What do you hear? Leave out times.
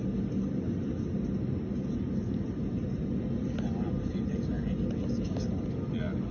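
Steady low rumble of an airliner's engines heard inside the passenger cabin, with the aircraft stopped on the taxiway and the engines at idle. Faint indistinct voices sit underneath.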